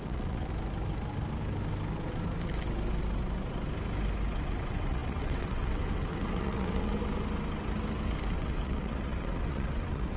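Busy city street traffic: vehicle engines idling and running close by in a steady low rumble.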